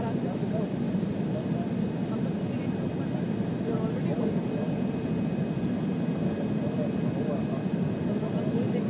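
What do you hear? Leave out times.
Steady airliner cabin noise inside an Embraer 170 on approach: the General Electric CF34-8E turbofans and airflow make a constant low rush, with a faint steady high tone above it.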